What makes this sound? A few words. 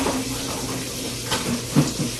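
refrigerator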